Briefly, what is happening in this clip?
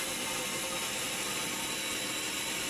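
Single-serve electric blender running with a steady whir, blending a cup of tortilla chips and soda.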